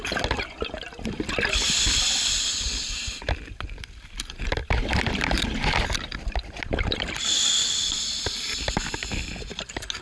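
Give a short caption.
A scuba diver breathing through an open-circuit regulator underwater.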